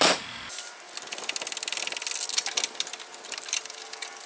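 Ratchet wrench clicking rapidly as a loosened nut on the hood latch assembly is spun off its stud, after a single sharp knock about a quarter second in.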